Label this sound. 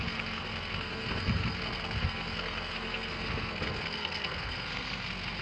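diesel engine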